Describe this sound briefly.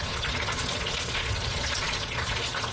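Battered squid rings deep-frying in hot oil in a pot.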